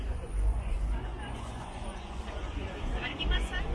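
Street crowd: mixed chatter of passers-by over a steady low rumble of city traffic, with a few louder voices near the end.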